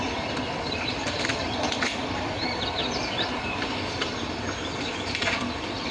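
Giant panda chewing and crunching a bamboo stalk, with a few sharp cracks as the bamboo splits under its teeth.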